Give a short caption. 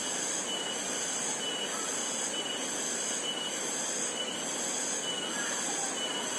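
Steady rush of a waterfall and stream.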